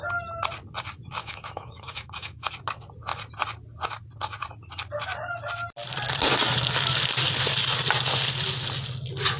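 Thin plastic bag crinkling and rustling as hands dig raw chicken wings out of it. The crinkling is loud and dense for about four seconds from about five and a half seconds in. Before that come lighter scattered rustles and clicks of handling at the bowl.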